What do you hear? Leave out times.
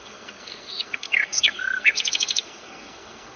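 A truck engine running steadily.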